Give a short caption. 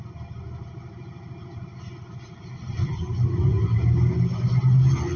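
A New Flyer XN40 bus's Cummins Westport ISL G natural-gas engine, heard from inside the passenger cabin.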